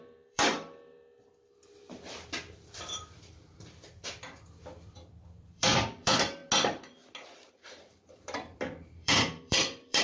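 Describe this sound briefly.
Hammer blows on a steel tool held against a worn upper trailing arm bushing in the rear axle housing, knocking the old bushing out. Sharp metal strikes come in runs.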